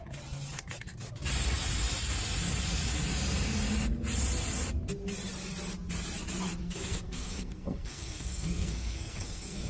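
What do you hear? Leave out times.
Aerosol spray-paint can spraying in short hissing bursts, with one longer steady spray.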